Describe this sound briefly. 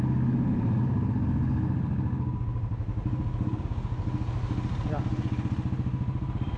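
Motorcycle engine running while riding along the road, its note shifting in steps several times.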